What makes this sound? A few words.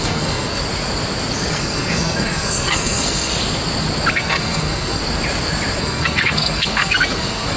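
bulbul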